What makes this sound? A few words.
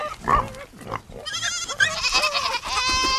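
animal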